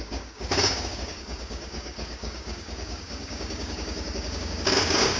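A 1990 four-wheeler's engine idling with a steady, rhythmic chug just after starting on a nippy night, picking up briefly twice: about half a second in and again around four and a half seconds in.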